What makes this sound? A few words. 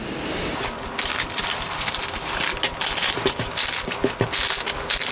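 plastic bag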